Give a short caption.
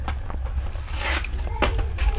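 Low steady hum with a few soft rustles and faint ticks.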